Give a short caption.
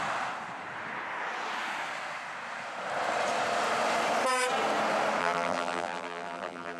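Road traffic going by: a string of cars and trucks pass one after another, their tyre and engine noise swelling and fading with each pass.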